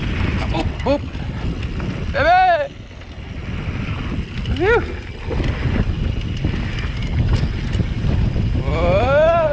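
Wind buffeting the microphone and a steady rumble of mountain bike tyres rolling over a dry dirt singletrack. Short rising-and-falling 'oop' and 'woo' calls from the rider break in about a second in, at about two and a half seconds, at five seconds and near the end.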